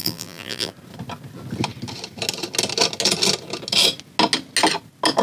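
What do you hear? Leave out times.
Small screws and metal pump parts being handled: irregular clicks, ticks and scratches as the screws holding the pump head are taken out and set down and the head is worked loose by hand.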